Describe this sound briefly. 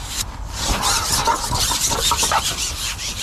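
A long match-fishing pole being pushed out hand over hand, rubbing as it slides, in a quick run of rasping strokes.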